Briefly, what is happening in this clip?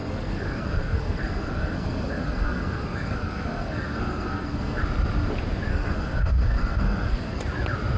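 Birds calling outdoors: a long series of short, evenly repeated calls.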